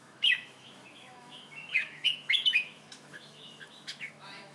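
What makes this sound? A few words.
bulbul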